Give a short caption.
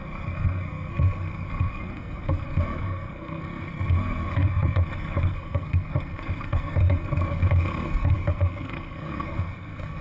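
Honda CRF four-stroke single-cylinder dirt bike engine running as the bike rides over rough rock, with frequent knocks and thumps.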